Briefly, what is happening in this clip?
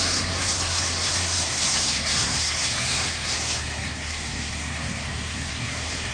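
The small engine of a hose-fed power sprayer running steadily.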